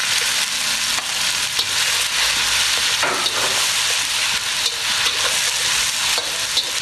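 Chicken pieces sizzling steadily in hot oil in a wok as they are browned, while a spatula stirs and scrapes them against the pan, with a few brief scrapes standing out.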